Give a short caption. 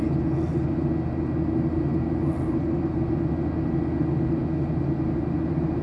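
Airliner cabin noise in the climb after takeoff: a loud, steady rush of jet engines and airflow with a low hum.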